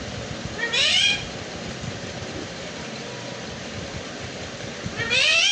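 Indian ringneck parakeet giving two short calls about four seconds apart, each rising in pitch.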